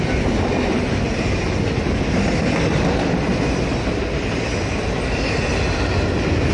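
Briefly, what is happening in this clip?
Double-stack container train passing at speed.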